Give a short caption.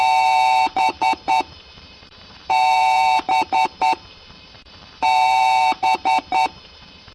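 PC BIOS power-on beep code from the computer's speaker, heavily pitch-shifted and distorted.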